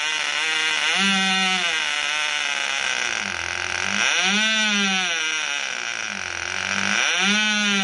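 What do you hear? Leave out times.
Cox Medallion .049 two-stroke glow engine on a small free-flight model running at high speed.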